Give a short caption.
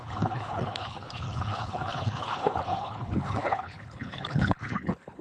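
Water sloshing and bubbling around a camera held underwater, full of small clicks and gurgles.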